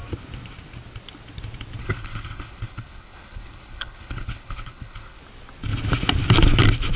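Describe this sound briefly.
Light clicks and taps of a spinning rod and reel being handled in a small boat.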